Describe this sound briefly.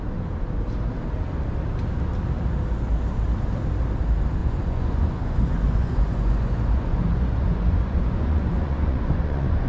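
City street traffic: a steady hum of cars and other vehicles on the road beside the footpath.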